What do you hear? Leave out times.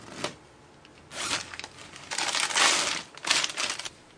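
Dry rice being scooped from a sack with a mug and poured, heard as a series of short rattling, rustling pours and knocks.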